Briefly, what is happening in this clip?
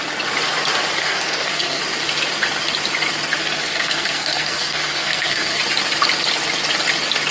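Aquarium water trickling and bubbling, with many small ticks over a faint steady hum.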